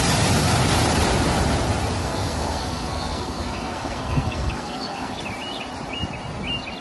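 Floodwater rushing across a flooded road ford, with wind buffeting the microphone. The rush is loudest at the start and eases off, and a run of short high chirps sounds in the second half.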